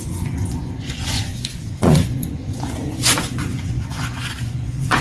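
Plastic bottle and plastic cup being handled: one sharp knock about two seconds in and a few lighter clicks, over a faint low steady hum.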